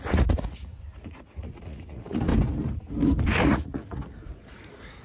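Rustling and scraping as a phone is moved about inside a vehicle's cabin. There is a short burst about half a second in and a longer burst around two and a half to three and a half seconds in.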